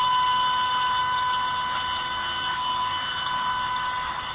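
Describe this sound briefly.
Tornado warning siren sounding one steady, high tone that holds its pitch while its loudness slowly falls and swells.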